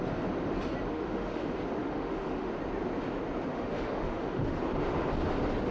W 23rd St, New York, NY, USA - on a Subway Train downtown
riding on a Subway Train downtown from 23rd Street with a stop at 14th Street and continuing to West 4th Street